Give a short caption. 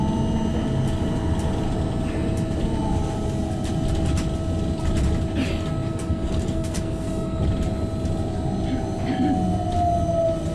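VinLine trolleybus's electric traction drive whining as it runs.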